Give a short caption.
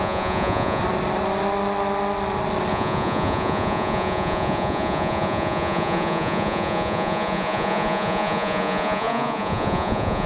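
The DJI Phantom FC40 quadcopter's four brushless motors and propellers whine steadily, heard close up from the camera slung beneath the drone. The pitch of the stacked tones wavers and glides as the motors change speed.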